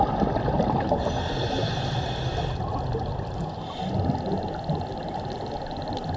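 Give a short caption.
Scuba diver's exhaled bubbles gurgling and rumbling, heard underwater.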